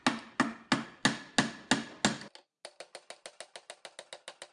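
Hammer tapping the steel spindle of an Atlas 73 drill press out of its quill: about eight heavy strikes roughly three a second, then, after a short pause, a quicker run of lighter taps, about seven a second.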